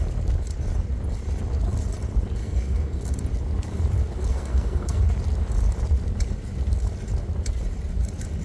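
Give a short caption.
Wind buffeting the microphone of a moving bicycle, a steady, uneven low rumble, with the tyres rolling on an asphalt path.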